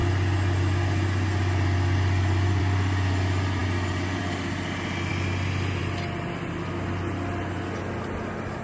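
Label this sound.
tractor engine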